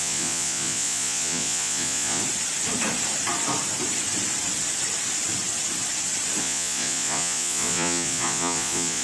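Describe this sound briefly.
Automatic hanger metal clip assembling machine running: a steady high hiss.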